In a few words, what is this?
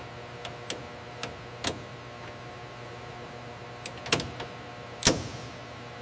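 tools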